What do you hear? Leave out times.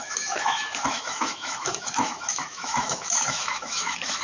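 A spoon beating thick flour-and-spice batter in a bowl by hand, with irregular wet slaps and light clicks of the spoon against the bowl.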